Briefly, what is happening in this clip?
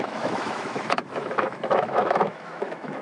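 A large hooked snook thrashing and splashing at the surface beside a small skiff, with irregular splashes, knocks and scuffs on the boat and wind on the microphone.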